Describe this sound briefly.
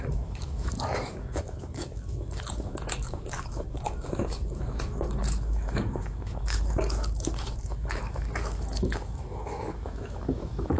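Close-miked chewing of a person eating rice and meat by hand: continuous mouth sounds with many short wet clicks.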